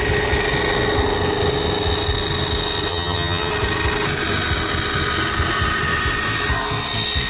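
Bandsaw running and cutting through a thin wooden sheet: a steady whine over the even noise of the blade in the wood.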